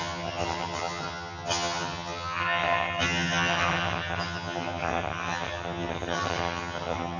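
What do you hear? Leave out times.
Badminton doubles rally in a large sports hall: repeated sharp racket hits on the shuttlecock and footfalls on the wooden court, echoing in the hall.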